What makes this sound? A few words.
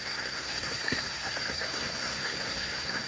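water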